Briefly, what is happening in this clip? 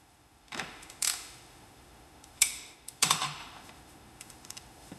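Clear sticky tape and construction paper being handled: several short scratchy rips and rustles.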